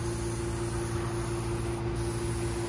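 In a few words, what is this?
airbrush compressor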